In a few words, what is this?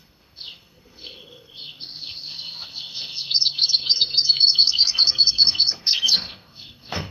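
goldfinch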